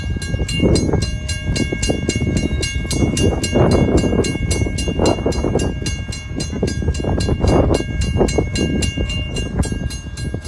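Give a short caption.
Mechanical grade-crossing bell (WCH, first generation) ringing with fast, even strokes and a steady ring throughout, over an irregular, surging low rumble.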